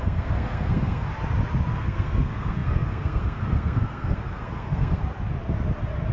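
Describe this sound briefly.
An emergency vehicle's siren wailing.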